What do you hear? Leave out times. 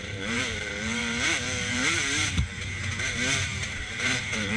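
KTM dirt bike engine revving up and down under way on a trail, its pitch rising and falling again and again with the throttle and gear changes.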